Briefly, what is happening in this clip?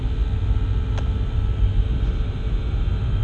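Steady rumble and hiss of running HVAC machinery, with scattered small clicks as a valve actuator's circuit board is handled.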